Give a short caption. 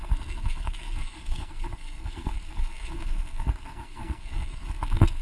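Mountain bike rolling along a gravel dirt road, its tyres crunching on the gravel and the bike rattling over bumps, with a few harder knocks. Wind rumbles on the handlebar-mounted camera's microphone.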